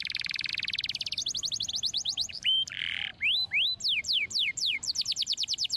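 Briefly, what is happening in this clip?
Domestic canary singing long rolls: rapid trills of high, quickly repeated descending notes, broken by buzzy stretches and short pauses.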